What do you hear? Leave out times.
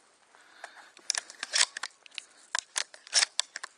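Irregular sharp clicks, knocks and clatter of hunting gear being handled by hand.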